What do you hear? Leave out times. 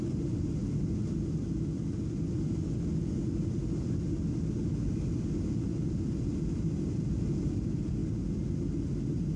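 Cabin noise inside a Boeing 737-700 on approach with its flaps extended: the CFM56-7 engines and airflow over the wing make a steady low rumble.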